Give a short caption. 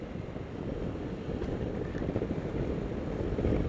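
Wind rushing over a helmet-mounted camera's microphone on a moving Honda Dio scooter, with the scooter's low rumble underneath.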